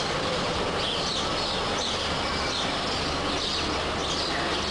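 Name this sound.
bird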